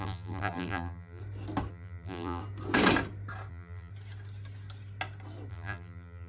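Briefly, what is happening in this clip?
Wire whisk scraping and clicking against the sides of a stainless steel pot while stirring maize flour porridge.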